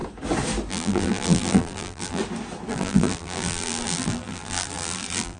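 Large cardboard box being tipped and handled, with irregular rubbing and scraping of cardboard.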